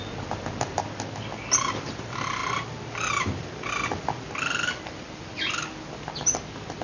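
White woodpeckers calling: a series of about six harsh, rough notes, each roughly a third of a second long, from about one and a half to five and a half seconds in. A few sharp taps come before and after the calls, and a low thump comes near the end.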